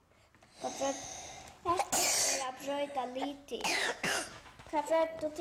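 Voices talking at a table, broken by two loud, sudden coughs about two and three and a half seconds in.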